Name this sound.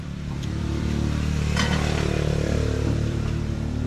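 vehicle engine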